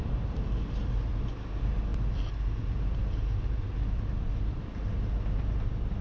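Steady low rumble of a vehicle driving along a dirt road, heard from inside the cab.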